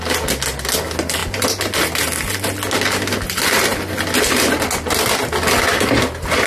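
White paper gift wrapping being unfolded by hand, crinkling and rustling in irregular quick crackles, loudest about halfway through.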